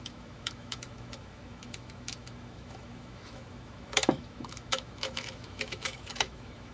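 Small metal clicks and taps of tools and camera parts being handled, scattered and light at first, with a louder cluster of clicks about four seconds in and a few more just after. A low steady hum runs underneath.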